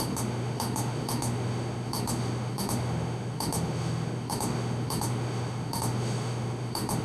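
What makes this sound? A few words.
computer mouse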